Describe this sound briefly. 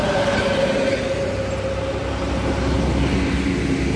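Traffic on a busy road: heavy diesel cargo trucks and motorcycles passing close by, engines running steadily.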